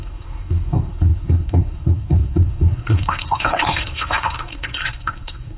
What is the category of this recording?
Sound effects > Objects / House appliances